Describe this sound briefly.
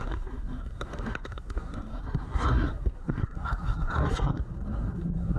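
Footsteps and scraping on a rusty metal stairway, with scattered clicks and knocks.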